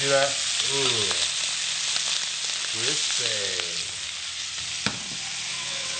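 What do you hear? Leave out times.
Slabs of beef searing in a hot frying pan: a steady sizzle.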